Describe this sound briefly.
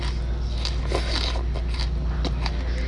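Metal chopsticks clicking against a glass food container at scattered moments while someone chews a mouthful of food, over a steady low hum.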